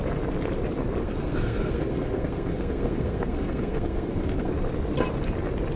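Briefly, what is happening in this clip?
Mushroom curry with young tamarind leaves boiling steadily in a large metal pot, an even bubbling.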